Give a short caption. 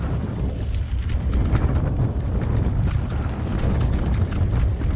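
Canyon Spectral mountain bike riding down a dirt singletrack strewn with dry leaves: wind buffeting the mounted camera's microphone as a heavy rumble, over the rough noise of tyres rolling on dirt and leaves.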